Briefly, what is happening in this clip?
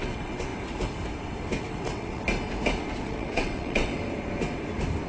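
Double-deck passenger coaches rolling past, their wheels clicking over rail joints in quick pairs above a steady rolling rumble.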